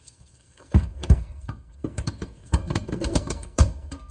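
Irregular knocks, clicks and clunks, starting about a second in, as the RX-7's five-speed manual transmission is pushed and wiggled to mate it to the engine.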